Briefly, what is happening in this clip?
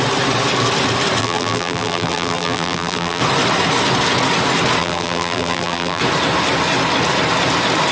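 Single-straw paper wrapping machine running steadily, a continuous mechanical clatter of rapid ticks over an even hum.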